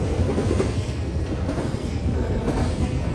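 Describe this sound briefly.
A CSX double-stack intermodal freight train passing close by.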